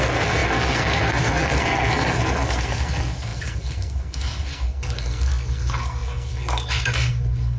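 Running water that stops about three seconds in, leaving a low steady hum and a few light clicks.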